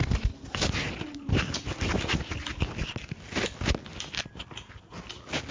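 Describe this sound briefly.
Close-miked wet eating sounds: fingers squishing and mixing water-soaked rice (panta bhat) in a ceramic plate, with mouth chewing.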